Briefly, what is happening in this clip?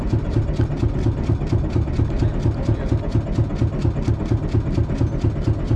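A small fishing boat's engine running steadily, with a rapid, even pulsing beat.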